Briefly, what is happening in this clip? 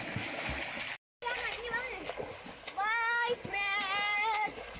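Water splashing as people bathe in a river, under voices talking and shouting.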